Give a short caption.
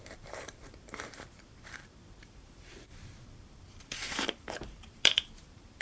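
Makeup and cosmetic containers handled over a clear tray: a plastic spatula scraping out glitter and pressed eyeshadow.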